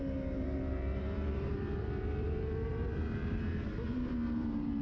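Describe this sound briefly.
Kawasaki Ninja 400's parallel-twin engine on a winding road.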